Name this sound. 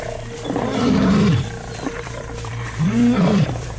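lion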